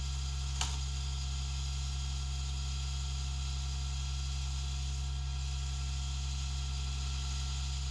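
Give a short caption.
International rear-loader garbage truck's engine idling steadily. Over it, a few knocks and stretches of rattling as trash cans are tipped and emptied into the rear hopper.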